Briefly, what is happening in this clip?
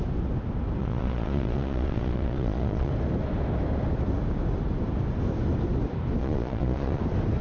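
Steady, heavy wind rumble on the microphone of a camera moving along a road.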